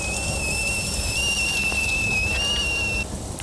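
Whistling kettle at the boil: one steady, high whistle with a slight waver that stops about three seconds in.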